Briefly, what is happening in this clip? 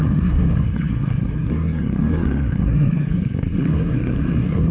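KTM dirt bike engine running hard under load, the revs rising and falling as the rider works the throttle along a rough trail, heard from on the bike, with rattling and knocks from the bike over the terrain.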